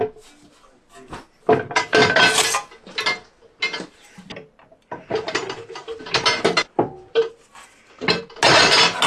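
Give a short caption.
Bending press working a copper sheet.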